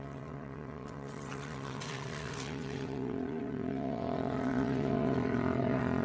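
An engine running steadily at an even pitch, growing louder over the last three seconds or so.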